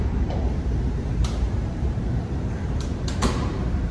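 Steady low hum of an airport terminal's background noise, with a few faint clicks and taps scattered through it.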